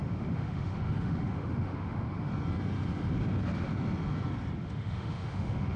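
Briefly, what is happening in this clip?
Honda Click scooter's single-cylinder engine running under way, with wind rushing past, growing steadily louder as it gains speed.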